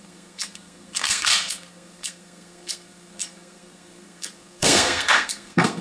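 Pistol shots: a loud pair about one and a half seconds in, then three rapid, louder shots with ringing tails near the end. Under them a steady ticking and a low hum.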